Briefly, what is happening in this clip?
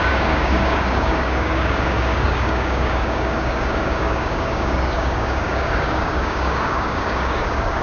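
Distant Airbus A340-600 on its takeoff roll.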